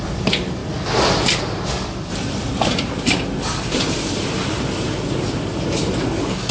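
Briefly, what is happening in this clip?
Kitchen handling of raw pork ribs into large aluminium stockpots: a run of irregular knocks, clunks and clatters of meat and hands against the pots and plastic crates, over a steady low hum.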